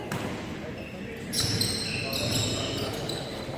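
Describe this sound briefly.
Indoor basketball play on a hardwood court: the ball bouncing, sneakers squeaking and players and spectators calling out, all echoing in a large gym.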